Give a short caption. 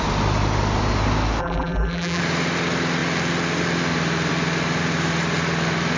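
Stick arc welding on a steel truck axle housing: the arc buzzes and crackles.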